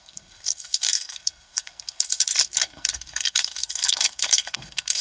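Thin clear plastic protective film crinkling and crackling as it is peeled off a smartphone's back, a rapid run of small crackles that grows busier about two seconds in.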